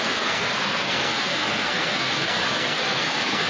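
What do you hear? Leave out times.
Steady, even rush of flowing water, like a nearby waterfall or fast river.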